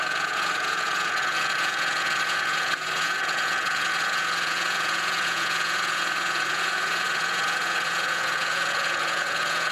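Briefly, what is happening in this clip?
Top Alcohol Dragster's engine idling steadily, heard close up from a camera mounted on the car.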